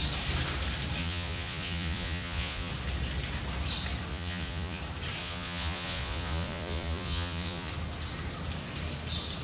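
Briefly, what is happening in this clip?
Salmon fillet sizzling in hot oil in a frying pan: a steady hiss dotted with small crackles and pops.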